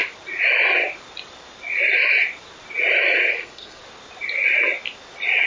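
Soft, wheezy breathing close to the microphone: about seven noisy breaths, drawn in and out roughly every two and a half seconds.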